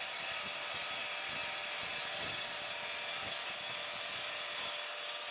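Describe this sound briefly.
Evolution Rage 3 mitre saw's blade cutting through aluminium chequer plate.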